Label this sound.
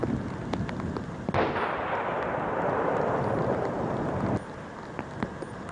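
explosion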